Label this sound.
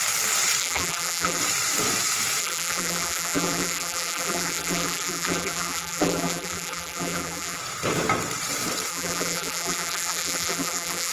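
frying onions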